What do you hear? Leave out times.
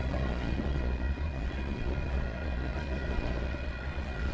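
A Canadian Pacific freight train passing close by, led by a GE ES44AC diesel locomotive.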